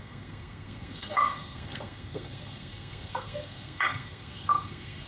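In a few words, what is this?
frying onions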